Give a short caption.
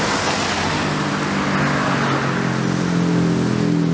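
Road traffic: cars and vans passing close by one after another, a continuous rush of tyres and engines that swells as each vehicle goes past.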